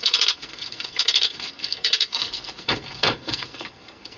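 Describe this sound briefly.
Polythene sheeting crackling and rustling in repeated short bursts as it is pulled taut over a timber frame, mixed with sharp clicks as it is stapled down.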